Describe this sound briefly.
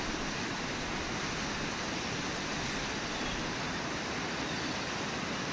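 Steady, unbroken rush of a waterfall and the whitewater rapids below it.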